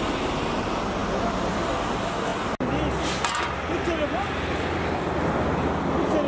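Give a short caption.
Steady road traffic noise with indistinct voices of people talking.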